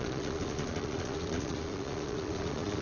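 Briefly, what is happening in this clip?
Electric train running steadily along the track, heard from the driver's cab: a constant rumble under an unchanging two-note hum, with a few faint light clicks.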